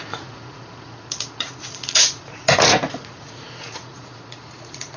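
Scissors and hands cutting and pulling the plastic shrink-wrap off a small metal collectible canister: a scatter of short scrapes, snips and clicks, the loudest about two and a half seconds in.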